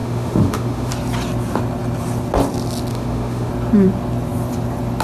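Handling noise from an iPad in a leather folio case: scattered taps and knocks as the case and tablet are gripped and the cover is folded, the sharpest about two and a half seconds in, over a steady low hum.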